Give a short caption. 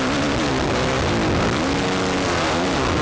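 A Honda motocross bike's engine heard from on board, revving hard and rising and falling in pitch as the rider races through the gears.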